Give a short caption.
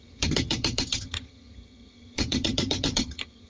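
Hand tools on a wooden block.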